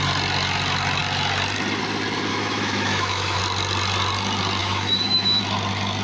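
Al-Ghazi tractor's diesel engine running steadily while hauling a fully loaded earth trolley. A short high squeak sounds a little past halfway.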